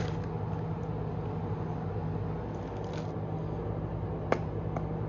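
A plastic bag of chopped salad crinkles briefly at the start as it is shaken over a taco. Then comes a low steady hum, with a short soft hiss and two sharp clicks while sauce is squeezed from a plastic squeeze bottle.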